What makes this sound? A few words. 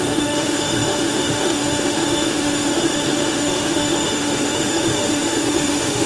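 blender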